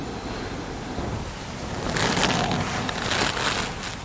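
Clothing rustling for under two seconds from about halfway through, as hands shift on a seated person's jumper and shoulders. Before it there is only quiet room tone.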